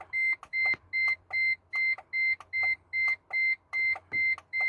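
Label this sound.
warning chime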